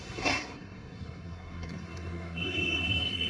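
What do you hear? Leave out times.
Two sharp metallic clinks of a serving ladle against steel dishes as kadhi is ladled onto rice.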